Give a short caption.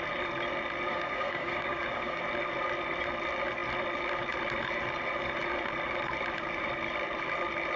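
Steady road and wind noise picked up by a bicycle-mounted camera while riding.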